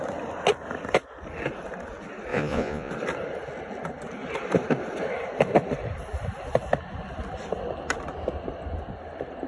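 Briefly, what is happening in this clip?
Skateboard rolling on concrete, a steady rumble from the wheels broken by many sharp clacks and knocks of the board.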